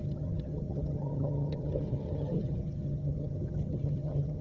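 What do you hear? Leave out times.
Low, steady, fluctuating rumble of wind buffeting the microphone on an open boat deck, with a thin steady hum throughout and a few faint clicks.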